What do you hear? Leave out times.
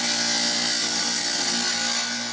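Kobalt wet tile saw running, its blade grinding through a firebrick as the brick is pushed along the table. The sound steadies.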